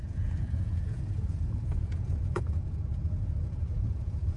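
Car driving on a wet road, heard from inside the cabin: a steady low rumble of engine and road noise, with a single sharp click about two and a half seconds in.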